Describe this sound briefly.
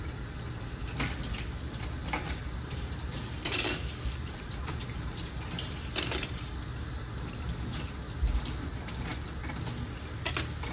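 Tap water running steadily into a stainless steel sink while plastic dental impression trays are rinsed under it to wash off the Cavicide disinfectant, with a few short clacks as the trays knock against the sink and counter.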